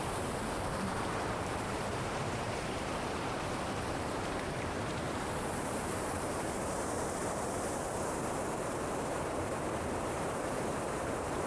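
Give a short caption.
Waterfall pouring through a rocky gorge into a pool: a loud, steady rush of falling water.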